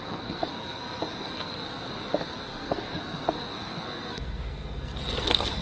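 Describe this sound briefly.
Open-air ambience from a kayak on a river.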